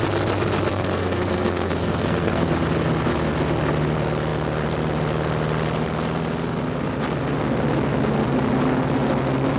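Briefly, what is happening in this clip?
Short-track race truck's engine running hard at racing speed, heard from inside the cab.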